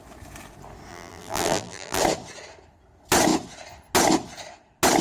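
Five rifle shots, each loud and sharp with a short echo trailing after it. They come as two pairs, a little over half a second and just under a second apart, then a single shot near the end.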